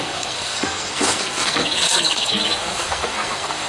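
A few sharp metal knocks and clinks of hand tools and a bar being worked against the engine under the car. About one and a half seconds in, a bird sings a quick, even run of short falling notes lasting about a second.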